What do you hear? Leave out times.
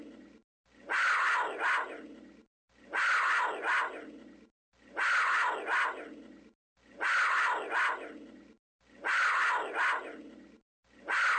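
A big cat's call, billed as a panther.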